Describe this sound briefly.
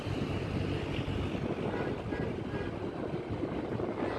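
Motorbike riding through city traffic, heard from the pillion seat: steady engine and road noise with wind rushing over the microphone.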